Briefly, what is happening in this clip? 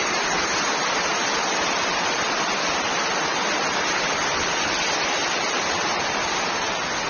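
Hailstorm.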